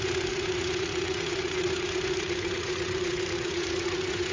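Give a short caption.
Hyundai Elantra 1.6 four-cylinder engine idling roughly with a misfire, the engine shaking. A steady whine runs over the uneven low rumble. The mechanic suspects an ignition fault.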